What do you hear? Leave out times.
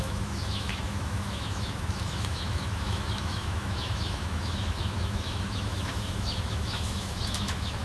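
Cat purring steadily and low, with soft clicks of a tongue licking fur as the mother cat grooms her kitten.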